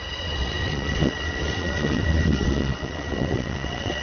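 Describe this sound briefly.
Passenger train running past on the rails.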